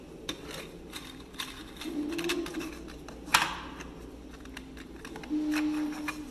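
3D-printed PLA spherical roller bearing being turned by hand: light plastic clicks and rattles from the rollers and races, with one sharp click about three seconds in. Two short, steady low hums come in, the first about one and a half seconds in and the second near the end.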